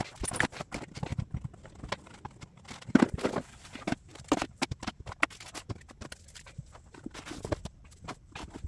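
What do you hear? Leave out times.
Many irregular light knocks and taps of things being handled and set down on a cube shelf unit: a fabric storage basket being fitted into a cubby and books and hard cases being placed on the shelves.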